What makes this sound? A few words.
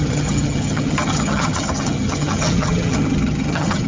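drone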